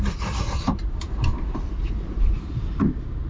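A cabinet flap's latch clicks open. A wooden slide-out table then rubs and scrapes as it is drawn out on its runners, with a few small clicks. One louder wooden knock comes a little over two and a half seconds in.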